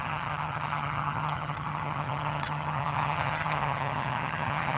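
Ultralight spinning reel being cranked to retrieve a small jig: a steady whir with faint ticks, over a low steady hum.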